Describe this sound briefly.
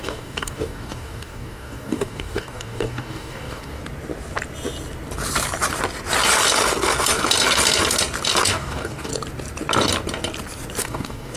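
Close-miked crunching, biting and chewing into a small clip-on microphone held at the mouth, in quick irregular crackles and clicks.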